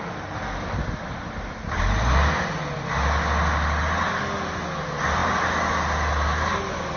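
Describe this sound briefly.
A heavily loaded lorry's diesel engine revving up and dropping back again and again as the truck struggles through deep mud.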